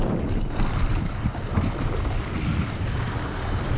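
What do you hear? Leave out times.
Wind rushing over the camera microphone over the running noise of a Trek Remedy 7 full-suspension mountain bike descending a trail, with frequent short knocks and rattles from the bike over rough ground.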